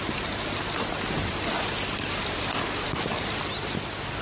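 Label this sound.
bird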